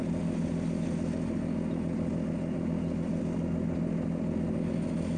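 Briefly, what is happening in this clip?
Steady drone of a landing craft's diesel engines running under way.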